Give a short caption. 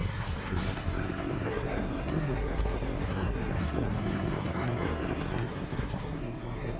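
Rotating brushes and water spray of a Mark VII Wesumat SoftWash car wash scrubbing a car. It is heard from inside the cabin as a steady, dense rumble with rain-like spatter on the body and windows.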